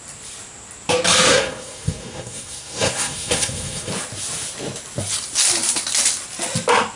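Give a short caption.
Clanks, knocks and rattles of galvanized steel cans and their lids being handled.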